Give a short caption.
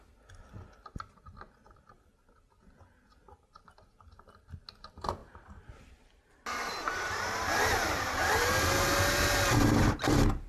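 A cordless drill driving screws to fasten a fan bracket to a ceiling electrical box. After a few faint handling clicks.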